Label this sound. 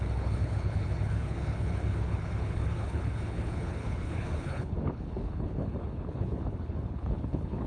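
bus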